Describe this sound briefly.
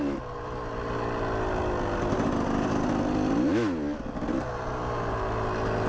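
Enduro trail motorcycle engine running under way.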